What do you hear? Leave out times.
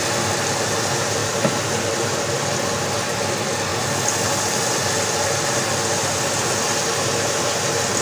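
Carrot pancake batter frying in liquid margarine in a frying pan: a steady sizzling hiss.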